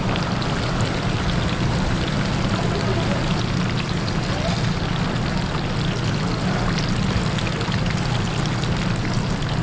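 Vegetable fritters deep-frying in a pan of hot oil: a steady sizzle with fine crackling, and a steady low hum underneath.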